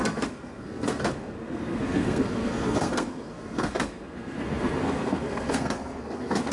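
Freight train of loaded flatcars rolling past: steady wheel rumble with sharp clicks in quick pairs, about one pair a second, as each wheel set's axles cross the rail joints.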